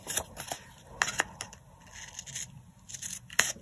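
Scissors snipping through a strip of patterned paper, trimming the excess flush with the edge of a card panel. A few separate, irregular snips with paper rustling between them; the sharpest snip comes near the end.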